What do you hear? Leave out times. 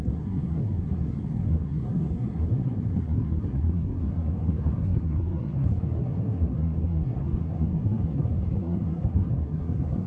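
Jet airliner engines at takeoff power heard from inside the cabin: a loud, steady low rumble through the takeoff roll and first climb after liftoff.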